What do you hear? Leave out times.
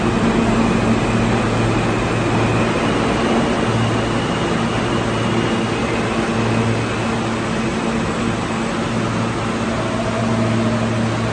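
Steady hum and rumble of a subway station platform, a low electrical hum over an even machine noise.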